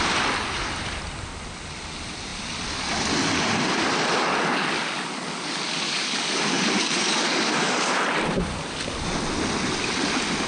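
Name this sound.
waves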